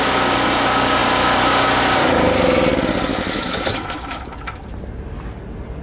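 Predator 3500 portable generator's small single-cylinder engine running, its pitch dropping just after the start. About two and a half seconds in it gives a brief louder surge, then winds down and dies away over the next two seconds, leaving only faint clicking.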